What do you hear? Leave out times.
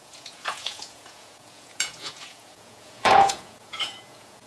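Clinks and knocks of dishes, utensils and glassware: separate sharp strikes, some ringing briefly.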